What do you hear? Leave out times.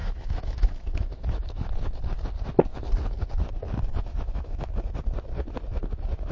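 Freezer frost being bitten and chewed close to the microphone: a dense run of small crisp crunches, with a few sharper clicks now and then.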